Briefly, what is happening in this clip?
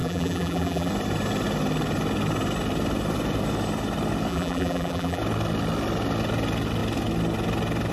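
Medevac helicopter's turbine engine and rotor running on the ground before lift-off: a steady, loud rush of rotor and engine noise.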